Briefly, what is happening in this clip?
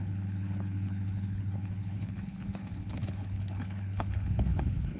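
A horse's hooves loping through soft arena dirt.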